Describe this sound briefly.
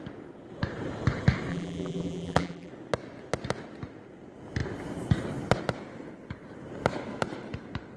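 Aerial fireworks shells bursting one after another.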